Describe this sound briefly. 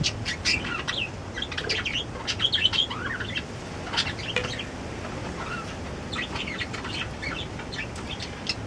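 Small birds chirping in short, high calls throughout.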